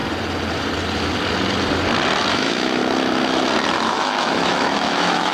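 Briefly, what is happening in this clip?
Harley-Davidson V-twin drag racing motorcycles running on the starting line.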